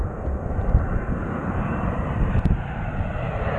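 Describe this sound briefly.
Twin-engine jet airliner flying low overhead.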